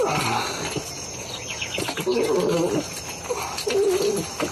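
A wet young dog giving three short, low whines while it is being scrubbed. The first, about a quarter second in, is the loudest and falls in pitch.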